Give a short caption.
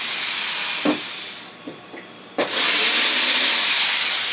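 Shop vacuum or dust extractor switched on and running, a loud steady rushing of air through the hose.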